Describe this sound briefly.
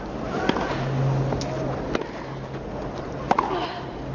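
A tennis rally on a grass court: the ball is hit back and forth.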